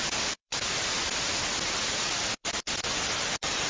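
Analog TV static: a steady hiss of white noise, cut off for a moment by short dropouts about half a second in, twice around two and a half to three seconds, and again near three and a half seconds.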